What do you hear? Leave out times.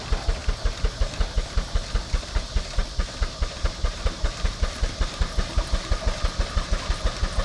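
Port Huron steam traction engine chuffing steadily as it drives and climbs a hill under load, with steam hissing between the beats.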